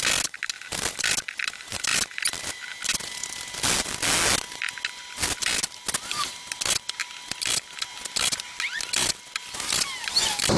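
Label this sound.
wooden dowels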